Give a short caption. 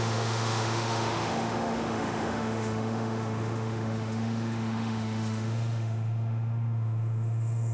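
Briggs & Stratton engine of a 2013 MTD Yard Machines 21-inch push mower running steadily after a full service, its pitch holding level throughout.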